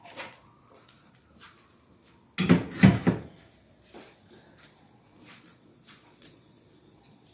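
Kitchen things being handled: a short clatter of several knocks about two and a half seconds in, with a few faint clicks otherwise.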